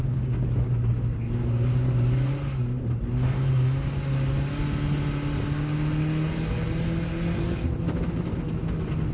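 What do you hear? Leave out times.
A USRA Tuners-class dirt-track race car's four-cylinder engine running hard, heard from inside the car. Its pitch rises and falls several times as the throttle is lifted and reapplied.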